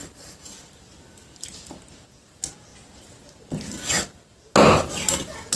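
Large knife chopping raw pork belly on a thick wooden chopping block: a few separate strokes, faint at first, the loudest about four and a half seconds in, followed by two lighter ones.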